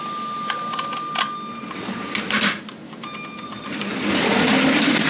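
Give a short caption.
Motorised Lego train running on plastic track.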